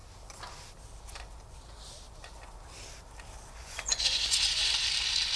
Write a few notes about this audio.
There is an extensive bicycle road around the Chuncheon river system. Along the way you can find courtesy air pumps. PCM-10